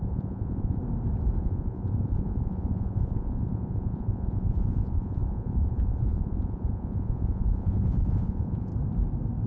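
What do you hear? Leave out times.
Car cabin road noise while driving at town speed: a steady low rumble of tyres and engine, with a few brief clicks along the way.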